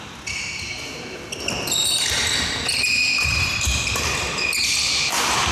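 Badminton doubles rally on a wooden gym court: sneakers squeaking sharply on the floor, racket strikes on the shuttlecock and footfalls thudding. It starts quietly and gets busy about two seconds in, with a hall echo.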